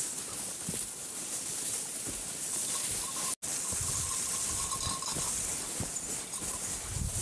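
Rustling and footfalls of a hiker pushing through dense Japanese stone pine scrub over a steady high hiss; the sound drops out for an instant a little before the middle.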